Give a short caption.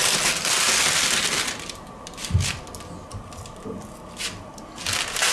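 Butcher's wrapping paper crinkling and rustling as it is unfolded by hand, in a busy run of rustles.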